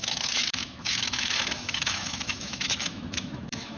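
Vinyl wrap film crackling and scraping as it is worked onto a boat hull with a plastic squeegee, in a series of short rough strokes.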